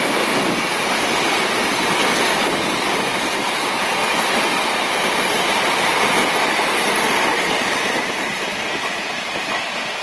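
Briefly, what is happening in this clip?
A long freight train of empty flat wagons rolling past.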